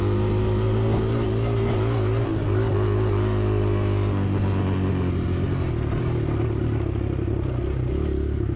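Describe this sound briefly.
Kawasaki KLX140R L dirt bike's small single-cylinder four-stroke engine running while being ridden, the revs rising and falling with the throttle.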